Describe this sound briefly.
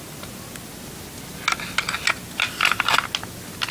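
Metal parts of a WE Tech M1911A1 gas blowback airsoft pistol clicking and clacking as its slide is fitted back onto the frame.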